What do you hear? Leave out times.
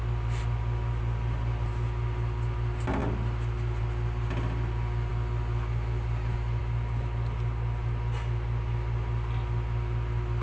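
A steady mechanical hum, like an electric fan or appliance motor.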